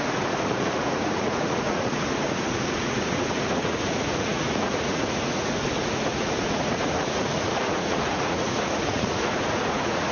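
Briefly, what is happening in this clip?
Steady rush of wind buffeting the microphone of a camera on a moving motorcycle, an even roar with no change in level.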